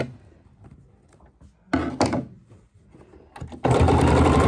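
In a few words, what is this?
sewing machine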